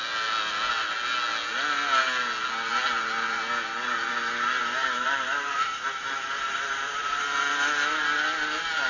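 Small off-road motorcycle engine running under throttle: its pitch rises about one and a half seconds in, wavers up and down as the bike rides the dirt track, and drops near the end as it slows, over a steady high whine.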